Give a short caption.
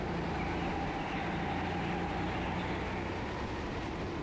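Sodi SR4 rental kart's 13 hp engine running under hard throttle, heard from on board.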